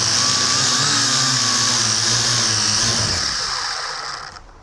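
Syma X8C quadcopter's electric motors and propellers buzzing steadily, heard from a camera riding on the drone. About three seconds in they wind down and stop as the drone sets down in the snow.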